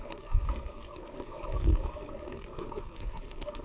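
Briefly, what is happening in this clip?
Muffled underwater noise heard through a waterproof camera housing: water sloshing, with irregular low thumps.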